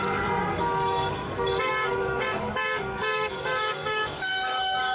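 Several car horns honking at once, overlapping steady tones. In the middle comes a run of short rhythmic toots, and near the end one horn is held in a long continuous blast.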